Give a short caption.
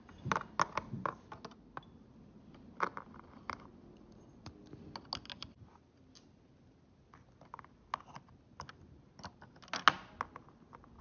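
Lego pieces being handled: irregular runs of light, sharp plastic clicks and taps as a minifigure is pressed onto and lifted off a baseplate's studs.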